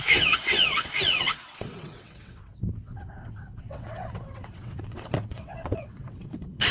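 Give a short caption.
Power drill running in bursts while drilling into and driving screws into palm-wood boards.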